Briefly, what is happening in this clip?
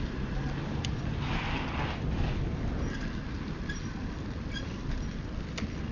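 Mountain bike rolling along city streets: a steady low rumble of tyres and wind on the action camera's microphone, with motor traffic passing and a few sharp clicks.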